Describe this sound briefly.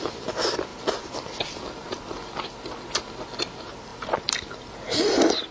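Close-miked wet chewing and biting of spicy cold-pot skewers, with many small sharp mouth clicks and several louder bursts of mouth noise.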